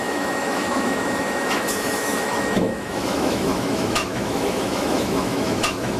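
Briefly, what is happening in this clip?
Banknote production machinery running with a steady mechanical noise and a few sharp clicks.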